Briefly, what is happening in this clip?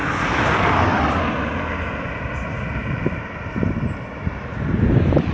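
A car passes close by.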